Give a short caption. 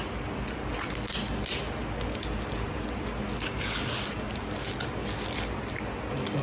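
Cardboard Toblerone box being opened by hand.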